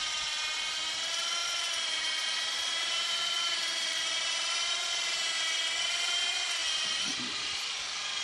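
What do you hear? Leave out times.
Electric motor of a 12-volt battery-powered, belt-driven airplane towbar whining steadily as it pushes a light aircraft along. The pitch wavers slightly with the load.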